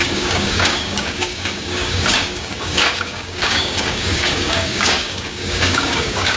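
Two-cylinder natural-gas stationary engine running steadily at slow speed: a low mechanical hum with a sharp clack about every three-quarters of a second.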